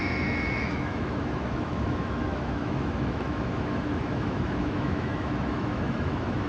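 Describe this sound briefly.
Tokaido Shinkansen train noise: a steady rumble and hiss.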